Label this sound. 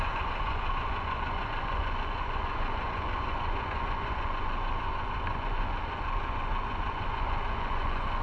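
motorcycle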